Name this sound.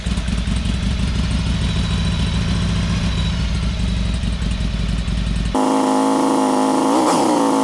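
motorcycle engine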